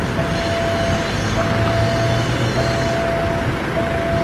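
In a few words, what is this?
level crossing signal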